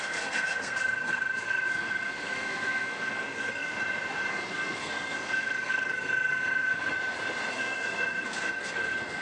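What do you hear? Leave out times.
Intermodal freight cars rolling past close by, their wheels clattering over the rail joints and the crossing in uneven spells of clicking. A steady high-pitched tone sounds throughout.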